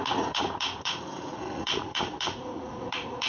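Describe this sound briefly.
Hammer striking a Suzuki Katana starter solenoid, metal on metal, to open its casing. A couple of single knocks come first.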